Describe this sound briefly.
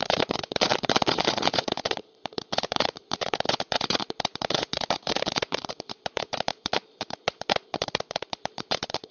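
Ground fountain firework spraying sparks with dense, rapid crackling.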